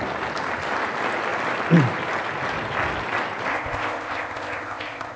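Audience applauding in a large hall, fading away near the end, with a brief falling voice from someone about two seconds in.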